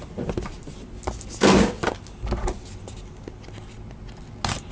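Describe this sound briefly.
A cardboard trading-card box and its cards being handled: about ten irregular sharp clicks and taps as the lid is opened and the card stack is lifted out and set down.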